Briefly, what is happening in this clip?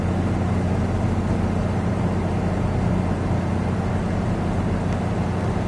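MARC commuter train standing at the station, its diesel engine humming steadily.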